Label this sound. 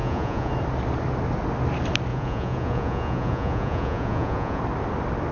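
background rumble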